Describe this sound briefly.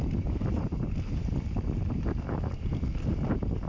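Mountain bike riding fast down a dirt forest trail: wind buffeting the camera microphone and the tyres rumbling over the ground, with frequent sharp clicks and rattles from the bike over the bumps.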